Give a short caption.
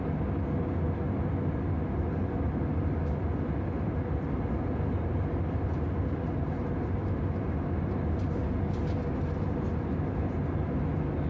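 Steady cabin noise of an Airbus A320neo in cruise, heard from a window seat: engine and airflow rush with a faint steady hum.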